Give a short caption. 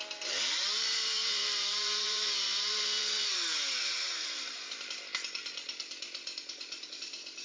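Two-stroke chainsaw cutting into an ash trunk at full throttle in three long stretches, the revs dropping and climbing back up between them.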